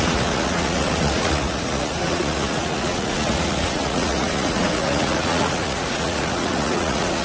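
Sea waves washing over and breaking among shoreline rocks: a steady rush of surf and foaming water.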